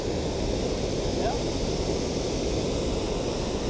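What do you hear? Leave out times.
Steady rushing of river water spilling over a small weir, an even low noise with no breaks.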